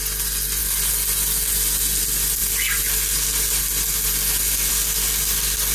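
Chopped bacon sizzling in oil on the hot plate of an electric raclette grill, a steady hiss that gets a little louder about half a second in.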